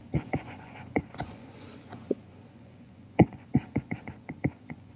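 Stylus tapping and scratching on a tablet screen while handwriting Japanese characters: faint short clicks, several a second, with a pause of about a second midway.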